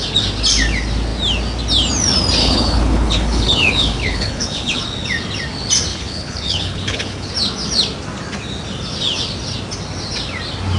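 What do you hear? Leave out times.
Birds chirping: many short, high, quick downward-sliding chirps scattered throughout, over low rumbles that come and go.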